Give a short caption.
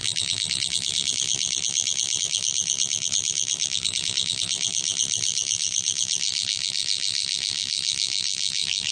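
A lovebird's ngekek.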